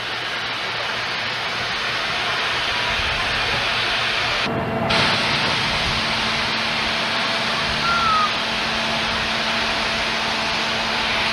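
Steam train passing close by: a loud, steady rushing hiss that slowly grows louder. About halfway through, the recording jumps and a low steady hum joins in.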